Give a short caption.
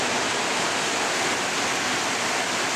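Montreal Metro MR-73 rubber-tyred train running into the station alongside the platform: a loud, steady rushing noise.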